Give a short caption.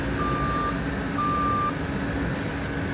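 A compact wheel loader's diesel engine runs steadily as it works.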